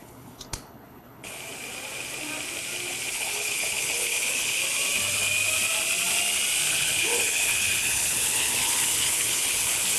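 VEVOR 2x82 inch belt grinder with its 2 hp motor on a variable-frequency drive switched on about a second in, spinning up with a whine that rises steadily in pitch for several seconds as the drive ramps the speed, then running steady with the hiss of the belt over its wheels. A single sharp click comes just before it starts.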